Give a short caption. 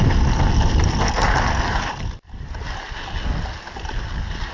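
Mountain bike riding fast down a dirt singletrack: wind buffeting the microphone, tyres on dirt and the bike rattling over bumps in many quick clicks.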